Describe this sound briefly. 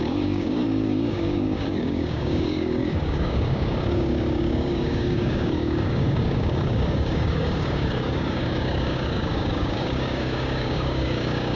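Engine of a KTM 350 EXC-F, a single-cylinder four-stroke enduro bike, running continuously under load, its revs rising and falling as the throttle is worked.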